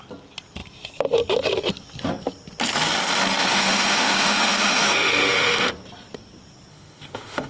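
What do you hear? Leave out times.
Electric mixer grinder running, grinding cashew nuts to powder in its steel jar.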